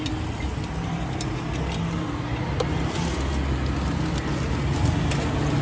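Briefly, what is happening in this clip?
Steady road traffic: the engines of passing vehicles make a continuous low hum, with a few light clicks and crinkles on top.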